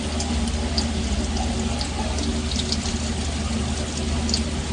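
Salami slices frying in hot oil in a cast-iron pot: a steady sizzle with scattered small pops and crackles, over a low steady hum.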